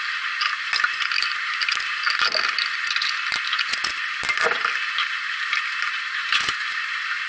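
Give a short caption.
Scattered scrapes, taps and small clicks of hand work in a sand-filled box mould around upright motorcycle fork tubes.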